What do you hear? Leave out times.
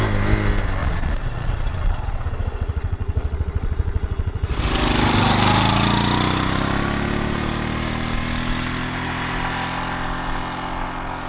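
Honda Super Cub 125's single-cylinder engine running as the bike is ridden.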